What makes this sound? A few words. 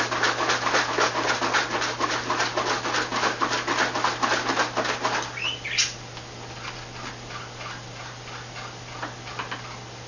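water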